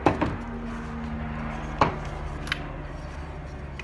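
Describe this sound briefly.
Ryobi 18-volt cordless drill running at full speed with a high motor whine, backing pocket-hole screws out of a joined pine block.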